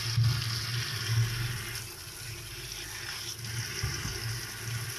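Tap water running steadily into a stainless steel bowl as vegetables are rinsed under the stream by hand, with a short knock about half a second in.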